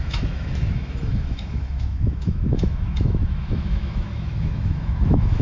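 Wind buffeting the microphone: a steady low rumble with irregular gusty thumps and a few faint ticks.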